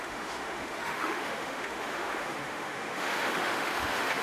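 Shallow stream running over a stony riffle, a steady rush of water that grows louder about three seconds in.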